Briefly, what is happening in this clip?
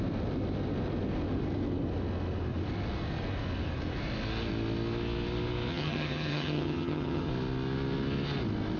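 Motorcycle engine running steadily while riding, with wind noise.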